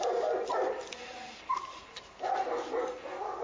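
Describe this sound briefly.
A dog barking in three quick bouts of rapid barks, with short pauses between them.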